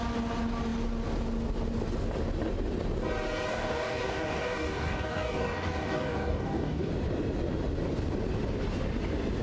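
Freight cars of a CSX mixed freight train rolling past close by: a steady rumble and clatter of wheels on rail. From about two and a half seconds in, a train horn sounds once, held for about three and a half seconds.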